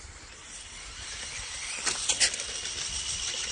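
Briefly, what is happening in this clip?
Electric RC cars running at speed.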